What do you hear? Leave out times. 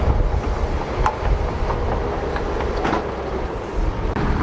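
Shantui crawler bulldozer's diesel engine running steadily under load as the dozer pushes soil, its pitch shifting slightly, with a few sharp clanks along the way.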